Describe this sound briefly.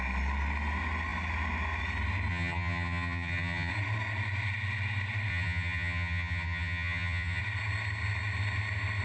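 Quadcopter's electric motors and propellers whirring steadily in flight, heard close up through the onboard camera: a steady low hum under a high whine.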